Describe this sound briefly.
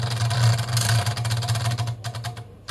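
Stepper motor and gear-driven mechanical drum counter of a 1970 Mettler TM15 temperature display ticking rapidly as the digits step up, the reading tracking a PT100 sensor being warmed by hand.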